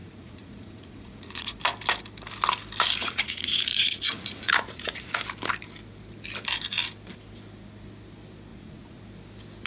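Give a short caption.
Glossy slime being squeezed, kneaded and stretched by hand, making scattered sticky clicks and pops.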